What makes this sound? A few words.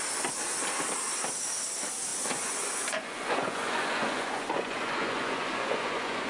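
steam locomotive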